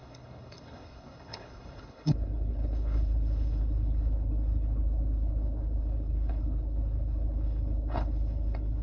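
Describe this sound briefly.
A few sharp clicks and a rattle.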